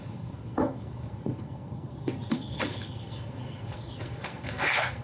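A wooden dresser drawer pulled open with a light knock, soft rummaging through clothes, then about five seconds in a short zipper pull as a small black makeup pouch is unzipped.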